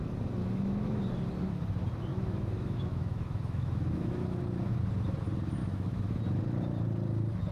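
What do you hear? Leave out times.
Heavy road traffic of motorcycles, scooters and cars crossing the tracks.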